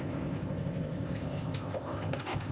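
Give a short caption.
Hydraulic excavator's diesel engine revving up in three long swells as the arm lifts boulders into a dump truck, over the steady idle of the truck's diesel engine.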